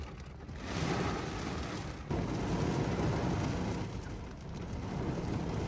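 Heavy rain beating on a car's roof and windows, heard from inside the cabin, a steady hiss that grows louder about half a second in.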